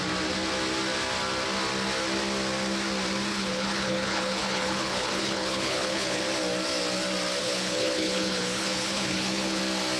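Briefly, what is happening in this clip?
Square-body Chevrolet 4x4 pickup's engine at full throttle under load, pulling a weight sled.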